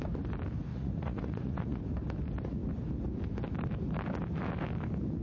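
Heavy wind rumbling on a smartphone microphone, over a scatter of sharp pops and crackle from aerial fireworks shells. The crackle is densest about four seconds in.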